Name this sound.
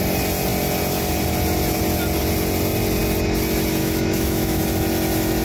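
spray gun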